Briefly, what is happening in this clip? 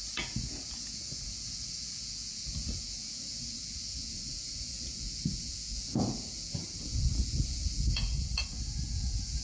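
Chicken and onion frying in a stainless steel pan with a steady, high sizzle.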